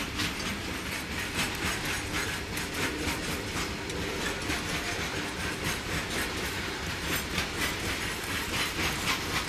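Goods train of covered wagons rolling past, a steady rumble and rattle with the wheels clicking over rail joints a few times a second.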